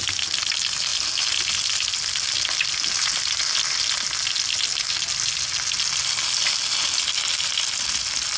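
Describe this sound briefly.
A whole walking catfish frying in hot oil in a metal wok.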